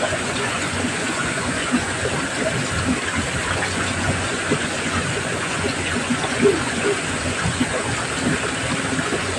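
Steady rush of water spilling over a small rocky cascade into an irrigation channel.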